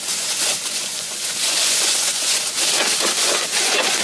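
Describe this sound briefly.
A pet hedgehog burrowing through loose wood-shaving bedding: faint, irregular rustling and crackling of the shavings as it digs and pushes through them.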